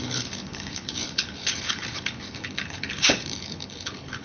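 Light, irregular clicks and clinks of Beyblade tops and launcher parts, with one sharper click about three seconds in.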